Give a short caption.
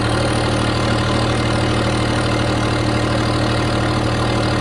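John Deere 1025R subcompact tractor's turbocharged three-cylinder diesel engine running at a steady speed as the tractor drives slowly, a steady even drone.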